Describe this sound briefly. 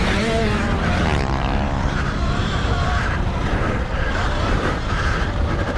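Several pit bike engines revving on the track, their pitch rising and falling.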